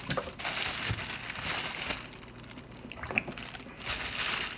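Plastic butcher's bag crinkling and rustling as raw beef bones are pulled out of it and set into a slow cooker, in two spells, with a few light knocks.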